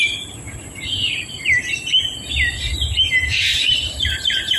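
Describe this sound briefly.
Several small birds chirping and singing, many short calls and trills overlapping throughout, with a faint steady high-pitched tone behind them.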